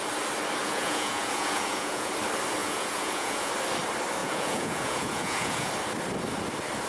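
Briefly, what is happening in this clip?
Boeing 737-900ER taxiing, its CFM56-7B turbofan engines running at low taxi power: a steady rushing engine noise.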